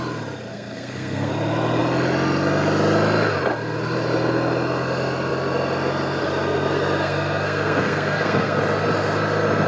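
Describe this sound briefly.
BMW R1200RT boxer-twin motorcycle engine running under way.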